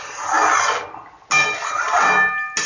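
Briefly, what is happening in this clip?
Metal spatula scraping and clinking against a metal kadai as a thick fish curry is stirred, in repeated strokes at irregular intervals, some with a brief metallic ring.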